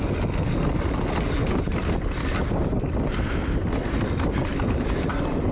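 Heavy wind buffeting on the microphone during a mountain bike descent on dry dirt singletrack, with tyre rumble and frequent short clatters from the bike jolting over bumps.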